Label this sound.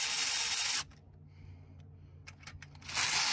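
power ratchet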